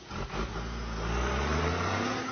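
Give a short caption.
A vehicle engine revs up, its pitch rising.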